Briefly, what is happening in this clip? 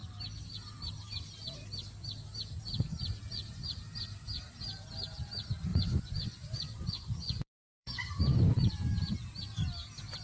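Chickens clucking over a fast, steady string of high chirps and a low rumble, with a few knocks.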